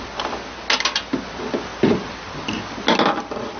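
Plastic bottle cap being twisted off and plastic containers handled: a string of small clicks and knocks, the two loudest about half a second in and near the end.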